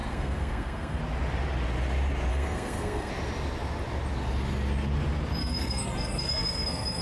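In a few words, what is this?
ambient noise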